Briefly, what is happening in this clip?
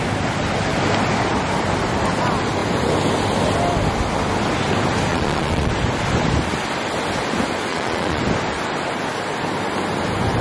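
Ocean surf washing onto the beach, with wind on the microphone: a steady, even rush of noise.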